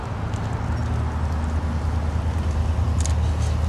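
Ford Police Interceptor Utility SUV driving past close by, its engine a steady low hum that slowly grows louder as it nears. A few faint ticks come about three seconds in.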